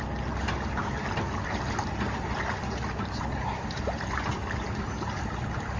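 Water sloshing and trickling, with scattered small splashes, as a person wades and shifts foam float blocks under a boat lift frame.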